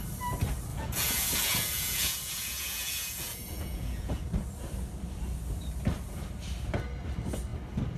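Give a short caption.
Metro-North commuter train pulling slowly out of the station, its cars rolling past with a steady low rumble.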